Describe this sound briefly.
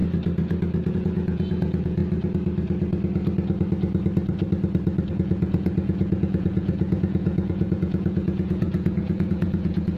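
Yamaha Jupiter MX II's single-cylinder four-stroke engine idling steadily through an aftermarket full-stainless racing exhaust, giving a fast, even deep exhaust pulse.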